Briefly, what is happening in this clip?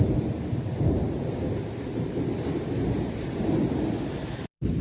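Thunderstorm.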